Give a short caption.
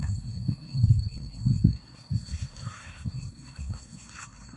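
Night insects calling steadily: one continuous high trill.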